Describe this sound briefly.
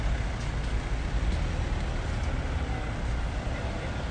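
City road traffic close by: cars passing and moving slowly in a queue, giving a steady low rumble of engines and tyres, with indistinct voices mixed in.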